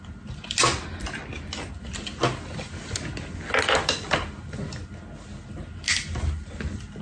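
Steamed lobster and crab shells cracking and snapping as they are peeled apart by hand: a few sharp cracks and clicks spread out, with a cluster of them near the middle.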